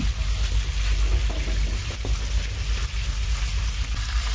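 Tap water running into a plastic bowl as vegetables are rinsed, over a steady hiss and a low rumble.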